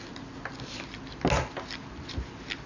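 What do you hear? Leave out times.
Plastic spoon stirring a glue mixture in a small plastic bowl, knocking and scraping against the bowl in a few irregular clicks and taps.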